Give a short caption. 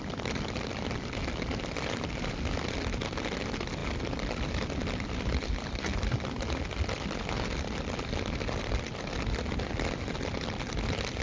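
Steady rain falling, an even hiss of fine ticks over a continuous low rumble.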